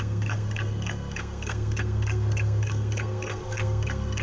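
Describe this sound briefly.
Analogue alarm clock ticking quickly and evenly.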